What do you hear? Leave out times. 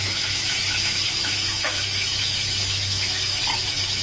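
Prawns sizzling as they fry in oil in a pan on a gas stove, stirred and turned with a spatula. There is a steady sizzle, with a few sharp clicks of the spatula against the pan.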